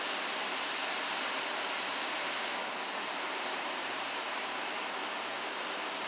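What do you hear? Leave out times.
Steady loud rushing noise of a subway station beside a standing R142 train, with a faint low hum underneath; no single event stands out.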